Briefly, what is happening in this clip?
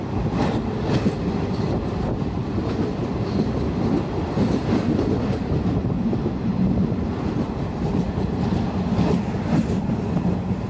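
Passenger train running on the rails, heard through an open coach window: a steady rumble with the clickety-clack of wheels over rail joints.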